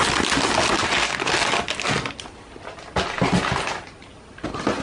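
Crinkling of a plastic snack wrapper from a packet of rice crackers being handled, dense for about the first two seconds, then a few soft clicks and rustles.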